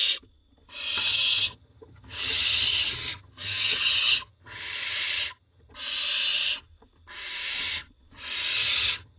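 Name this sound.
barn owl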